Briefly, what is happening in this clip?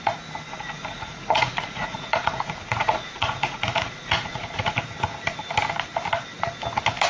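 Hand screwdriver driving screws into the plastic case of a Makita 18 V battery pack: a long run of irregular small clicks and ticks from the bit and the handled plastic housing.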